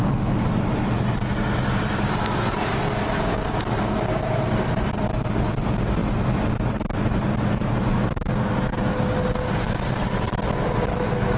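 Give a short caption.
Steady cabin noise of a car cruising on a highway: a low drone with an even rushing hiss, unchanging throughout.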